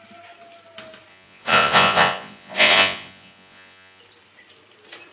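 A spoon scraping and clattering against the inside of an aluminium pot as cooked pulao rice is stirred, in a few loud bursts from about one and a half to three seconds in, with lighter knocks before and after.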